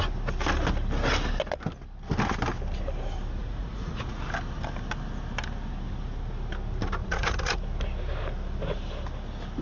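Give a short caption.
Irregular clicks and knocks of things being handled around a car's open cargo area.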